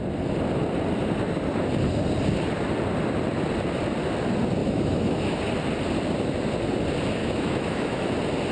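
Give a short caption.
Loud rush of wind buffeting the camera microphone of a tandem paraglider in steep banked turns.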